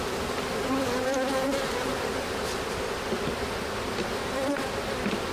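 Honeybees buzzing around an opened hive, a steady hum with single bees droning past close by about a second in and again near the end. A few light knocks as wooden frames are handled.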